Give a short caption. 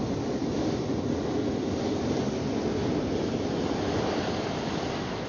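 Ocean surf.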